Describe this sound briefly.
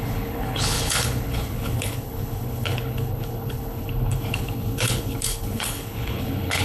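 Scattered small clicks and taps of a screwdriver and metal parts as the screws of a laptop CPU heatsink are undone and the heatsink is lifted off the motherboard, about a dozen at irregular intervals. A faint steady hum lies underneath.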